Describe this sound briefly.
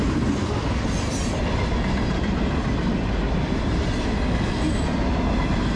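Freight cars of a long CSX manifest train, gondolas and tank cars, rolling steadily past at a grade crossing, with the continuous rumble and clickety-clack of steel wheels over the rail joints.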